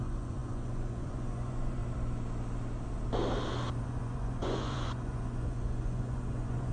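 Cirrus SR20's piston engine and propeller as a steady low drone under an even hiss inside the cabin in cruise flight. Two short bursts of hiss come near the middle, about a second apart.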